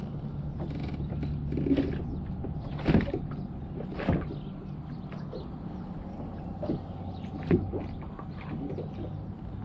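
Small waves slapping against the hull of a bass boat, with scattered clicks and knocks, two of them louder about three and four seconds in, over a steady low hum.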